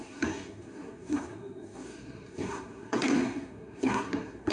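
Flat wooden spatula scraping and turning desiccated coconut in a nonstick kadai, in a series of short rasping strokes, the loudest a little past three seconds and near the end. The coconut is being roasted in ghee on a low flame.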